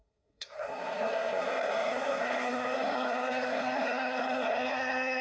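Buildskill 400 W mini heat gun clicked on at its low 250-degree setting: the fan motor spins up with a rising whine and settles into a steady blowing hum, then it is clicked off near the end and winds down.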